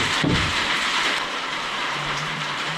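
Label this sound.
angle grinder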